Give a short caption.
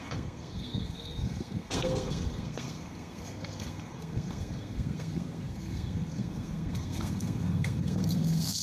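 Scattered clicks and knocks of an aluminium motorcycle clutch cover being handled and pressed onto the engine case.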